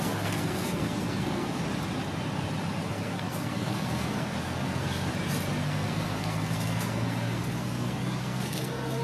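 A motor vehicle engine running steadily: a low hum whose pitch rises a little about halfway through.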